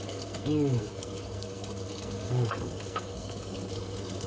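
Gyoza frying in a pan: a steady crackling sizzle over a low steady hum. Twice, about a second in and again past the middle, a short hummed voice sound comes from someone eating.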